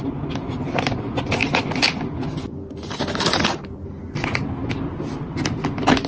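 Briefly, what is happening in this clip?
Soft plastic wet-wipe packs crinkling and rustling as they are handled, with many sharp clicks from the plastic flip-top lids.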